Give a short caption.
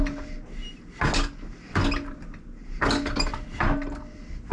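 Forearms and hands striking the padded arms and post of a four-armed Wing Chun training dummy.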